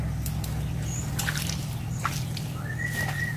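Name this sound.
leaves rustling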